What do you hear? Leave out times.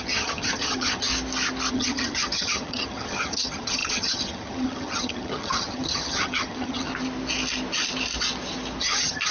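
Ink pen scratching across a paper comic cover in quick hatching strokes.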